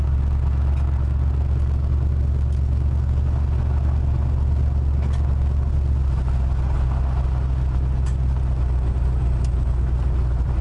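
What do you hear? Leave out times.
Car driving on a gravel road, heard from inside the cabin: a steady low drone of engine and tyres with the rumble of gravel underneath and a few faint ticks.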